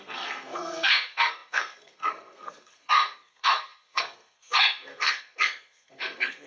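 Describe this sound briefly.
Young puppies yapping.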